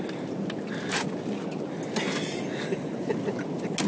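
Steady background noise aboard a small open fishing boat on the water, with a few faint knocks and a sharp click at the very end.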